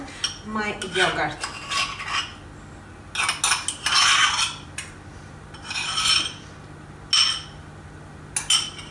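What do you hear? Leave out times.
A whisk and a spoon working in a glass mixing bowl: eggs being whisked, yogurt scraped off a spoon into the bowl, and a few sharp clinks of the spoon tapped against the glass.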